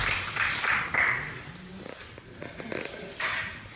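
Audience applause tailing off: scattered claps over the first second or so, then a quieter hall with a few isolated small knocks.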